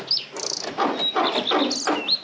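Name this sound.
dog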